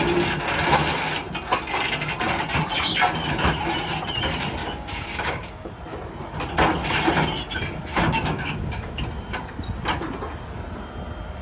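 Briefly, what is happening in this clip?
Liebherr crawler excavator's diesel engine running under load as the machine tracks along a steel lowboy trailer deck and swings its boom, with irregular clanks and knocks from the steel tracks on the deck.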